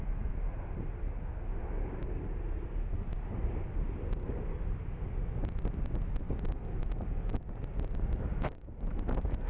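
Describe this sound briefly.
Strong wind buffeting the camera's microphone: a loud, deep, unsteady rumble with crackling gusts.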